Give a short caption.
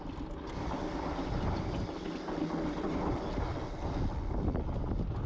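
Fat-tyre mountain bike rolling over a sandy trail and sandstone: a steady rumble and rattle from the tyres and bike, with wind on the camera microphone.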